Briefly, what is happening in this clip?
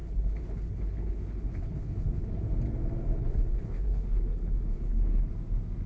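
The 2.0-litre turbocharged four-cylinder engine of a 2016 VW Golf VII GTI Performance pulling along the road over a heavy low rumble.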